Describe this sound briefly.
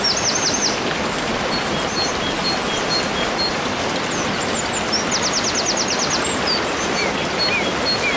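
Steady rush of falling water from a mountain waterfall and stream, with small birds singing over it throughout in repeated short chirps and quick trills.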